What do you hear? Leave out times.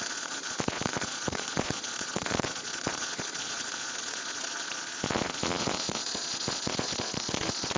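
CO2 MIG welding with the MP-200S multi-process welder in manual (individual) mode, 0.8 mm solid steel wire under 100% CO2 shielding gas.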